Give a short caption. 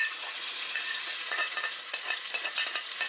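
Chopped onion frying in hot palm oil in a pot: a steady sizzle with many small crackling pops.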